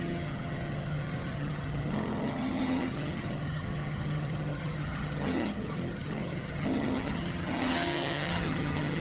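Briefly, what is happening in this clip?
Honda CRF250R's single-cylinder four-stroke engine revving up and down as the throttle is worked on a rough trail.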